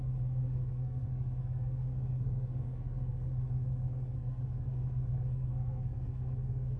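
John Deere Maximizer combine running steadily at working speed as it unloads oats through its unloading auger into a gravity wagon, a constant low engine hum with no change in pitch.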